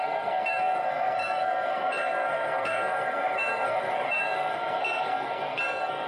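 Model O-gauge F7 diesel locomotive set running past: the steady rumble of its Proto-Sound 3.0 diesel sound and wheels on the track, with a bell ringing evenly about three strikes every two seconds.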